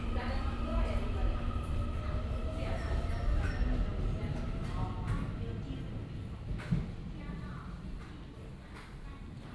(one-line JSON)
{"title": "Yangmei Station - walking in the station", "date": "2017-01-18 12:10:00", "description": "From the station platform, Through the hall, Go to the square outside the station", "latitude": "24.91", "longitude": "121.15", "altitude": "155", "timezone": "Asia/Taipei"}